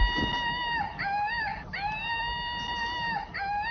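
Monkey hand puppet toy playing its built-in sound: a high, steady note held for over a second, then a short note that bends upward. The pair plays twice.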